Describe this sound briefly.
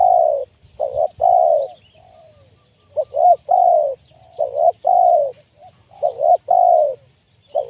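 Spotted dove (tekukur) decoy cooing over and over on the ground, in steady runs of low coos.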